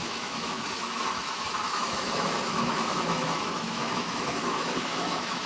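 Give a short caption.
Battery-powered Distler H0 toy locomotive running on its track: a steady whir of its small electric motor and gearing with a light rattle of wheels on rail.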